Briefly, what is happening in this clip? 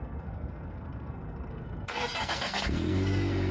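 Toyota Corolla's engine being started: after a low steady rumble.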